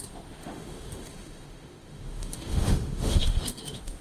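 Rustling and scraping of sarees being handled and moved. It is soft at first and gets louder in a cluster of rustles about three seconds in.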